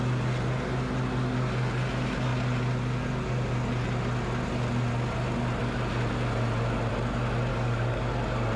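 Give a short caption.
Husqvarna YTA24V48 riding lawn tractor mowing: its 24 hp V-twin engine runs at a steady pitch under load, with the blades in the 48-inch deck whirring as they cut grass.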